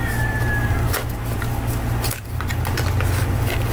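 Cardboard packaging of a small product box being opened and handled: scattered light clicks and rustles of card and paper over a steady low hum.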